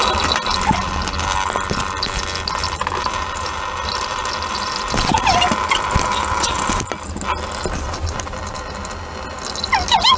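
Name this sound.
water tap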